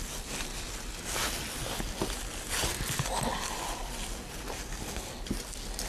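Hammock fabric rustling and swishing as it is pushed by hand into a stuff sack, with scattered light clicks and taps.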